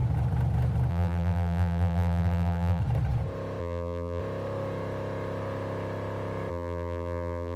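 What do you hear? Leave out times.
Ultima RS's GM LS-series V8 running on a chassis dynamometer, held at a few steady engine speeds with sudden steps between them.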